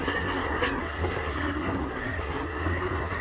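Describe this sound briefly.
Lazy susan turntable spinning under a heavy paint-covered round canvas, its bearings giving a steady low rolling rumble.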